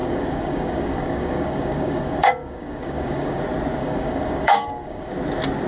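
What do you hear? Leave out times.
Hand pop-rivet gun setting rivets in pressed-steel toy loader parts: three sharp snaps as the rivet mandrels break, each with a brief metallic ring. Lighter clicks of parts and tools being handled come earlier.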